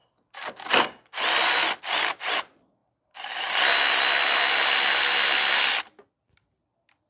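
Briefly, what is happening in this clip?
Cordless power drill run in a string of short bursts.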